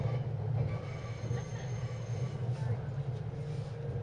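Running noise of a JR East 253 series electric train heard inside the passenger car: a steady low rumble of wheels on track, with faint high-pitched wheel squeal coming and going over it.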